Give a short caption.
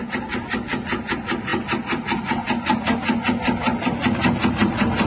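Electric chip-slicing machine with a small motor-driven rotating blade disc cutting peeled roots into wavy chips.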